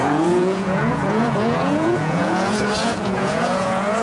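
Several drift cars sliding together, their engines revving up and down at full throttle over the squeal of tyres.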